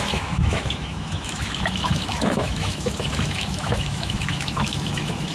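Water trickling and lapping close by, with a few soft splashes.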